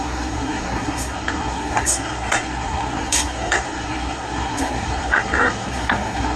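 Enshu F2 horizontal milling machine running with a steady hum. Over it come a handful of short, sharp clicks and knocks as the feed-rate selector on the knee is shifted to a higher feed.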